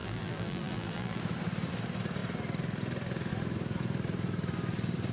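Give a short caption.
Street traffic noise: motorcycle and car engines running amid a crowd, steady throughout.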